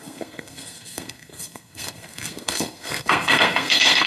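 Tarot cards being gathered from a glass tabletop, with light taps and slides of the cards, then a louder rustling from about three seconds in as the deck is worked in the hands.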